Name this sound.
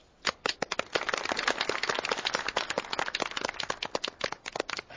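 applause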